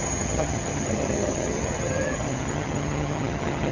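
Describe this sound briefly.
Railcar doors closing on the Aru Ressha, a converted diesel railcar, over the low steady hum of the idling train.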